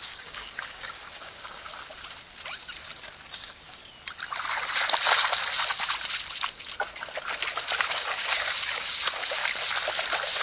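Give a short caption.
Water splashing and sloshing as African wild dogs wade and run through a shallow waterhole, in bursts that swell and fade.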